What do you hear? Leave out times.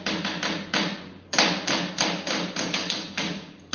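A short whistle blast.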